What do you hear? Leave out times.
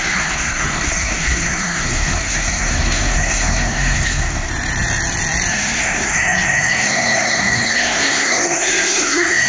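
LRP ZR.30 two-stroke nitro engine in an HPI Savage 4.6 RC monster truck, running as the truck drives, its pitch drifting up and down with the throttle.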